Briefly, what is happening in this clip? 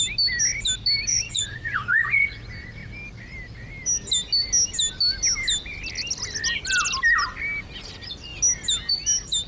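Several songbirds singing in spring woodland, their songs overlapping.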